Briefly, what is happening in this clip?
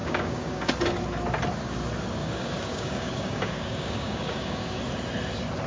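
JCB 3DX backhoe loader's diesel engine running steadily while the backhoe digs.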